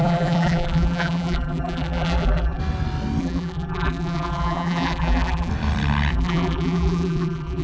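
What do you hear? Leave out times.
SAB Kraken 580 electric RC helicopter flying overhead: the whine of its motor and rotor blades sweeps up and down in pitch again and again as it manoeuvres and passes, swelling louder several times.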